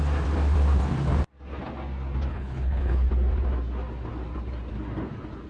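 Low, steady background rumble with a noisy hiss over it. It drops out suddenly for an instant about a second in, then carries on.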